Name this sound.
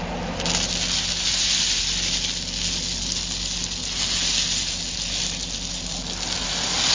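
loader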